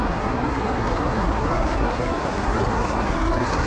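Steady rushing of a fast-flowing creek, with wind buffeting the microphone in low rumbles.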